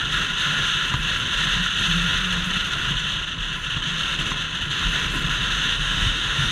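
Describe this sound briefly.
Steady wind blast on the microphone of a helmet-top action camera on a moving motorcycle, with the Bajaj Pulsar RS200's single-cylinder engine running underneath.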